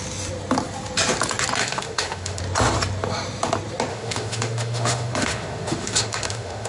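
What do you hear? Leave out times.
Hand tool and hands working close to the microphone: scattered light clicks and taps.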